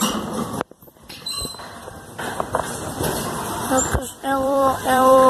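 A gate being opened: a sharp knock about half a second in, then the hinges give a loud, steady squeal in two pulls near the end.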